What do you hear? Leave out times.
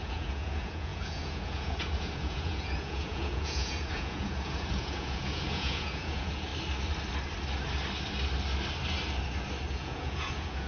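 Freight train of covered hopper cars rolling past at close range: a steady low rumble of steel wheels on rail.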